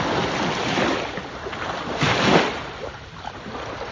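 Wind buffeting the phone's microphone over water lapping and sloshing around someone wading, swelling in gusts and loudest about two seconds in.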